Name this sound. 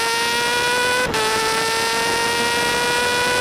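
motorcycle engine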